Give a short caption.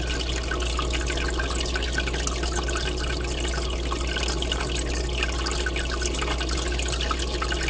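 Aquarium water trickling and splashing steadily, with a low steady hum underneath.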